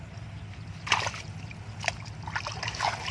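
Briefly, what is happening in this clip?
Bare feet wading through shallow muddy water.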